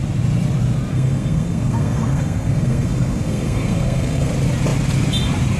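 Motorcycle and scooter engines running as bikes idle and ride past in a crowded street, a steady low hum, with people's voices in the background.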